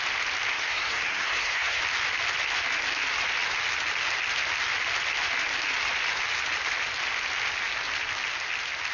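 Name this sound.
crowd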